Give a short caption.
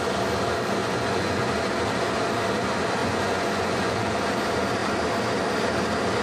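Jet aircraft engine and airflow noise heard from inside the cockpit, running steadily with a faint constant whine, on the approach to landing.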